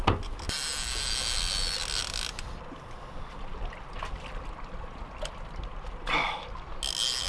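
Big-game fishing reel paying out line against its drag, a buzzing ratchet, as a hooked bull shark pulls. It comes in two runs of about two seconds, one about a second in and one near the end, over a low rumble of wind on the microphone.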